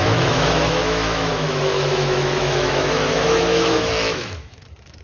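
Drag car engine revving hard during a burnout at the starting line, its pitch rising and falling over the noise of spinning tires. It cuts off abruptly near the end.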